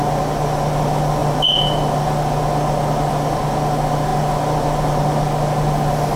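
A steady low machine hum runs throughout, with one short high tone under two seconds in.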